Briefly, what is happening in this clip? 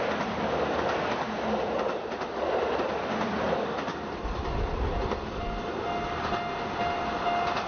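KiHa 183 series diesel multiple unit running past and away along the line.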